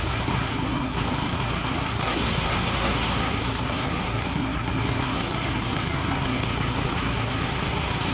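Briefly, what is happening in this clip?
PRO-14HP wood chipper's 14-horsepower petrol engine running steadily at working speed, with a few short crackles as branches are fed in and chipped.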